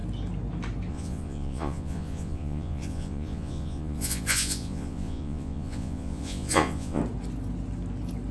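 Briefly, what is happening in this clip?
Crab shell being cracked, picked and sucked at while eating: scattered sharp cracks and clicks.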